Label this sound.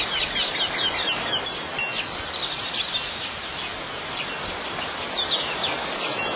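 wind chimes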